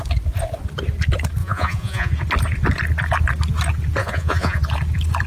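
Wirehaired vizsla eating watermelon out of a half rind: irregular wet chewing, slurping and smacking clicks, one louder snap about two and a half seconds in, over a steady low rumble.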